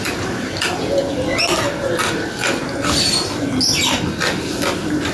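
Close-up eating sounds: wet chewing and lip smacks, an irregular run of sharp mouth clicks several times a second, with a few brief high squeaks.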